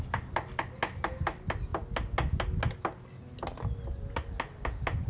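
Kitchen knife chopping vegetables on a wooden cutting board: quick, even strokes about four or five a second, a short pause a little past halfway, then more chopping.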